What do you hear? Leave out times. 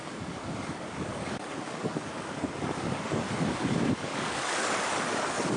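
Storm surf washing and breaking over shoreline rocks, with wind buffeting the microphone.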